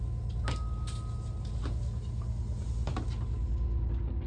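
Fishing boat's engine running steadily with a low drone, with a few sharp knocks as fish are handled in the fish hold.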